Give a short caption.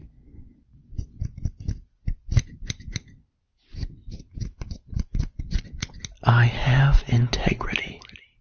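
Scissors snipping close up, the blades closing in irregular runs of quick cuts.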